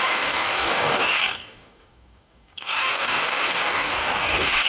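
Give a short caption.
FLEX 24-volt FX1271T drill in turbo mode, speed two, driving a 7/8-inch self-feeding auger bit into a pressure-treated 4x4.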